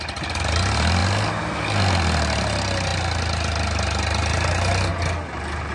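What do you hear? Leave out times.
Sonalika DI 50 tractor's diesel engine running as it pulls a loaded soil trailer. The engine is steady.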